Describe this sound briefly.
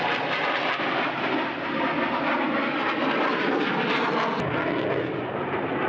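Polish Air Force MiG-29 fighter's twin RD-33 turbofan jet engines, loud and continuous as the jet manoeuvres overhead, its tone slowly sweeping up and down as it passes.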